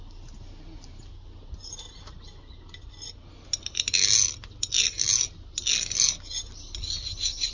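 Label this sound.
metal scraping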